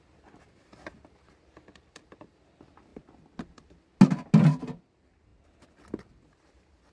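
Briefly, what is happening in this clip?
Scattered taps, knocks and scrapes of a steel bar and gloved hands on a wooden casting flask packed with moulding sand in a steel wheelbarrow, as the sand mould is broken open.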